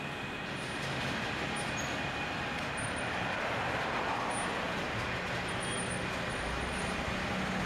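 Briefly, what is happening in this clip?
Road traffic on a busy main road: a steady wash of engine and tyre noise that swells several times as vehicles pass.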